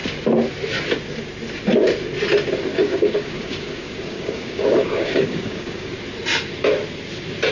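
Kitchen clatter: a string of irregular knocks and clinks as crockery and wooden furniture are handled, the two loudest about half a second in and about two seconds in.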